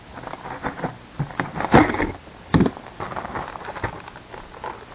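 Close handling noises of a gloved hand working at an ice-fishing hole: scattered rustling, with a sharp loud knock about two seconds in and a smaller one just under a second later.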